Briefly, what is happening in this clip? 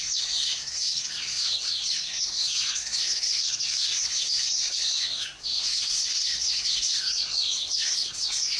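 A flock of sparrows chirping continuously from the ivy, many short calls overlapping.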